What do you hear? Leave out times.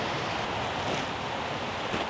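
Creek water rushing steadily over a small waterfall.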